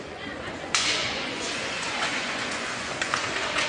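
Ice hockey play in an indoor rink: a sharp puck crack about a second in that rings on in the arena, followed by a few lighter stick-and-puck clicks, over a steady murmur of spectators' voices.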